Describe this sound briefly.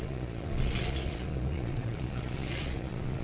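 City bus drivetrain running inside the cabin as the bus drives on.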